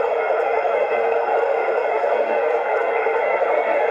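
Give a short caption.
A steady, even hum with one constant mid-pitched tone running through it.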